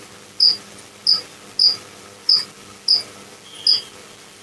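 A cricket chirping faintly, short high chirps repeating evenly about one and a half times a second.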